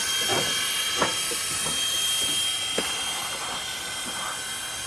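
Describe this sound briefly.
Strasburg Rail Road #89, a 2-6-0 Mogul steam locomotive, moving slowly past with steam hissing, a thin steady high tone, and irregular clanks and clicks from its wheels and running gear.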